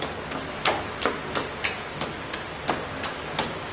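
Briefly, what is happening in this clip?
Wooden masher pounding chopped pineapple in a cloth strainer to mash it for juice.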